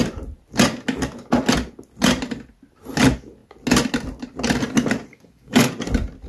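Wooden spoon stirring sticky, well-fermented cheonggukjang soybeans, the beans clicking and scraping in short irregular strokes about one or two a second. The stirring draws out the sticky threads that show a good ferment.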